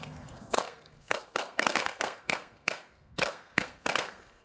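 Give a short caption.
A string of vintage Black Cat 1-inch firecrackers from a 50-shot pack going off on a steel drum.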